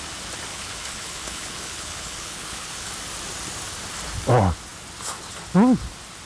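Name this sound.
human voice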